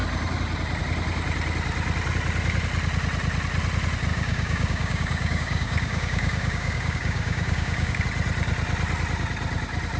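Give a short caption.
2019 Triumph Scrambler 1200 XE's 1200 cc parallel-twin engine idling steadily.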